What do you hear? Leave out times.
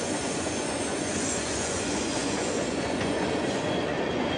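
Freight train of covered hoppers and tank cars rolling steadily past at close range: a loud, continuous rumble of wheels on rail, with high-pitched wheel squeals coming and going.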